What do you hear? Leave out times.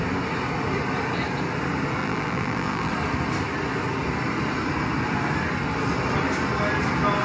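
Hand-held gas torch burning steadily as its flame heats a glass piece on a blowpipe, a constant even rushing noise.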